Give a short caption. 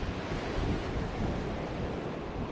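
Ocean surf breaking and washing up the shore, with wind buffeting the microphone.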